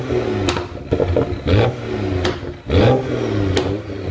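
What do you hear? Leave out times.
BMW 335i's N55 3.0-litre twin-scroll turbo straight-six, breathing through an HJS catted downpipe and BMW Performance exhaust, revved again and again while standing in park. Sharp exhaust pops and bangs come as the revs fall.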